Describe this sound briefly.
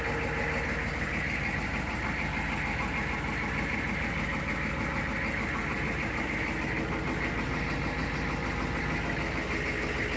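Old dump truck's engine idling steadily, heard close to the chassis.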